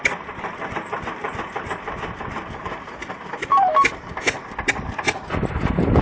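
Antique oil well pump jack running under its flywheel engine, the engine going at a steady idle with a sharp click about two to three times a second.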